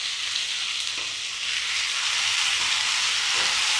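Sliced onions and chopped tomatoes sizzling in hot oil in a nonstick frying pan, stirred with a wooden spatula with a few soft scrapes and knocks. The sizzle is a steady hiss that grows a little louder about halfway through.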